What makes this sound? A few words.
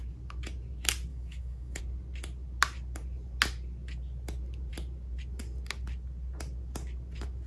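paper pages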